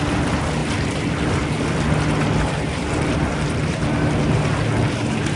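Steady rushing outdoor noise with a low, steady hum underneath, unchanging throughout.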